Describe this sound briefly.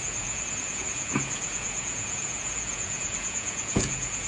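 Crickets trilling steadily at a high pitch.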